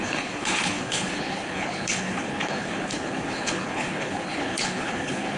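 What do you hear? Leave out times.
Light, scattered clicks and taps of wooden chopsticks and a spoon against a glass bowl and ceramic plates while food is picked up.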